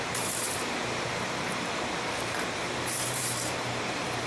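Dry sand flux sprinkled by hand onto a red-hot folded steel billet: short gritty hisses a couple of seconds apart over a steady background rush.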